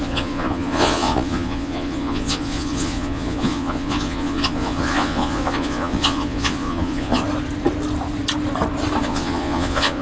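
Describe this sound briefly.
Two people eating rice and curry by hand from steel plates: chewing and lip smacks, with scattered light clicks of fingers on the plates, over a steady low hum.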